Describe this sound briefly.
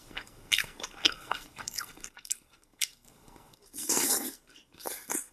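Close-miked biting and chewing of crispy fried food: irregular crunching and crackling mouth sounds.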